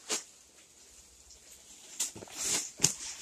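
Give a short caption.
Plastic snack bag crinkling and rustling as it is handled right by the microphone.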